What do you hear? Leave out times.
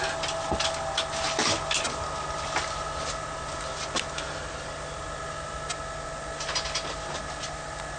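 Scattered knocks and clicks over a faint steady hum.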